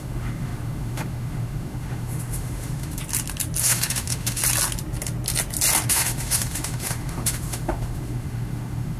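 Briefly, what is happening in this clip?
Boxes and foil packs of trading cards being handled with gloved hands.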